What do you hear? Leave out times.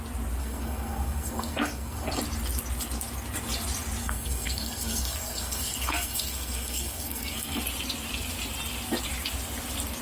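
Fish steaks sizzling in shallow oil in a nonstick frying pan, with four or five sharp clicks of a metal spatula against the pan as the pieces are turned.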